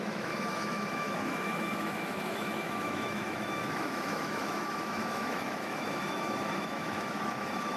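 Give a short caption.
London Air Ambulance's MD 902 Explorer helicopter running on the ground with its rotor turning: a loud, steady turbine whine over a constant rush of engine and rotor noise.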